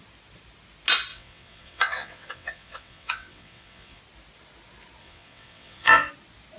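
A serving spoon clinking against dishes as chopped apple is spooned into a bowl of custard: two sharp clinks, about a second in and near the end, with a few lighter taps between.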